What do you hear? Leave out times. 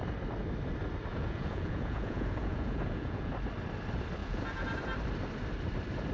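Honda CRF250L's single-cylinder engine running at road speed under heavy wind and road noise, slowing gradually through traffic.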